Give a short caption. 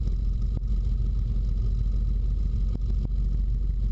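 Inflatable hovercraft running at speed over snow and ice, its engine and fan making a loud, steady low drone.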